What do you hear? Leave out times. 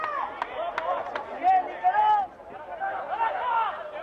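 Many voices shouting and cheering together as a try is scored at a rugby match.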